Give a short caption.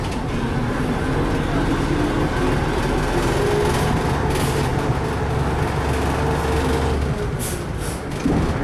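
Cabin sound of a LAZ-695T on the move.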